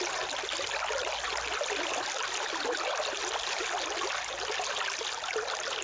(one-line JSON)
{"title": "Mont-Saint-Guibert, Belgique - The river Orne", "date": "2016-04-10 15:50:00", "description": "Recording of the river Orne, in a pastoral scenery.\nAudioatalia binaural microphone used grouped and focused on the water.", "latitude": "50.63", "longitude": "4.63", "altitude": "99", "timezone": "Europe/Brussels"}